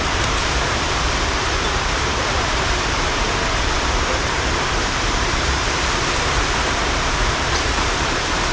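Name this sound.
waterfall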